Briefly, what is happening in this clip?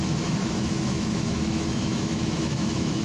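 Steady engine drone and road rumble heard from inside a moving ENC city transit bus.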